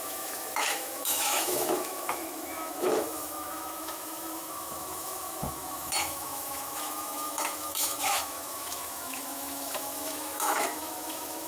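A spatula stirring and scraping small pieces of marinated meat in a non-stick wok, with a steady low sizzle and irregular sharp scrapes and taps of the spatula against the pan. The meat is cooking in the water it gives off, with no water added.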